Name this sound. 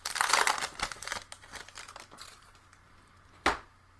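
card pack wrapper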